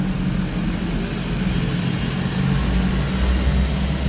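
Box truck driving past on a road: a steady engine and tyre rumble with traffic noise, the low rumble growing stronger about two and a half seconds in.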